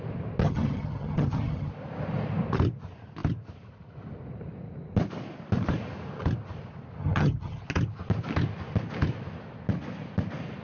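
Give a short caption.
Fireworks finale barrage heard at the firing site.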